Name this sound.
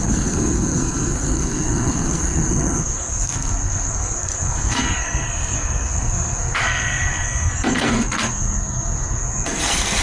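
pizza peel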